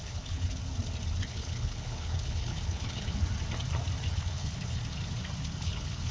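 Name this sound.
rain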